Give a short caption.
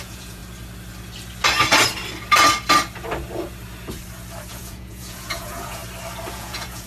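Metal pots and pans being handled and set down: a few scattered knocks.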